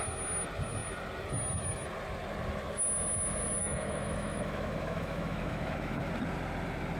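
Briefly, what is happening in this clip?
Jeep Wrangler engine running at low revs as the Jeep crawls slowly over rock ledges, with occasional knocks and crunches from the tyres and suspension on the rock.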